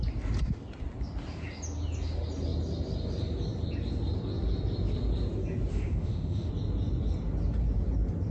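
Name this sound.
bird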